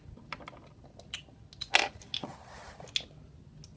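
Scattered light clicks and knocks of plastic toy pony figures and small wooden blocks being picked up and set back down by hand. The loudest knock comes about two seconds in.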